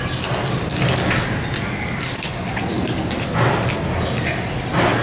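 Close-miked eating sounds: a person chewing rice and fried small fish, with irregular wet mouth clicks and smacks and the soft squish of fingers mixing rice on a plate.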